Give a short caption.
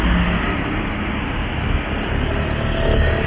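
Steady city street noise: a low, even rumble of vehicle traffic.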